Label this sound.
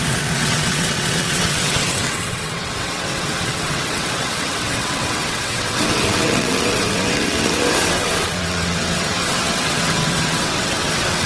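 small engine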